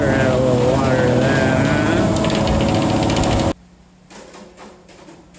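Concrete mixer truck's diesel engine running steadily during the pour, with a voice calling out over it. The noise cuts off abruptly about three and a half seconds in, leaving only faint taps.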